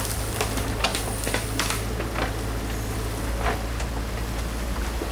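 Mini excavator's diesel engine running steadily as the machine swings its boom and bucket out over a stream, with scattered clicks and knocks. The steady rush of fast-flowing stream water sits underneath.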